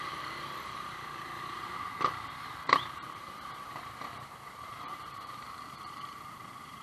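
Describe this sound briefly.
Engines of a pickup truck, a truck towing a trailer and supermoto motorcycles moving slowly past at low revs, over a steady high whine, with a few sharp clicks.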